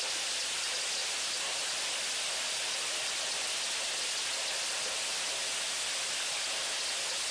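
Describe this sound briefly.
Heavy rain falling on a pond's surface: a steady, even hiss with no breaks.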